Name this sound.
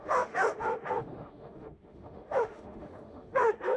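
dog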